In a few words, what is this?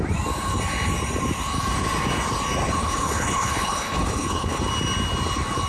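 leaf blower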